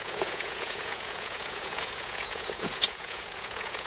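Steady hiss of rain falling, with scattered small drop ticks and one sharp click about three seconds in.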